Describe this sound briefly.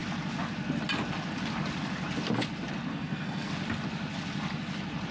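Sailing yacht's inboard engine running steadily at low revs with a fast, even putter, manoeuvring out of a berth.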